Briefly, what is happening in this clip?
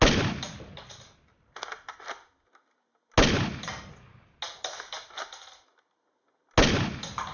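A LEGO brick model of an AA-12 shotgun firing.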